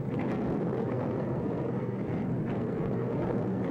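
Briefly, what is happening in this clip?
Jet noise from a formation of Hawker Sea Hawk fighters with Rolls-Royce Nene turbojets flying past overhead.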